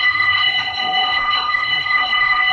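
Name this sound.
crossing bell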